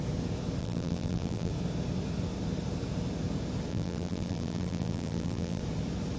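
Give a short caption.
Steady engine-and-propeller drone of a small propeller airplane in cruise, heard inside the cabin: a loud, unchanging low hum.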